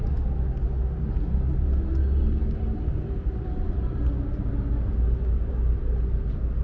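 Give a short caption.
Street ambience of a busy city station area: a steady low traffic rumble.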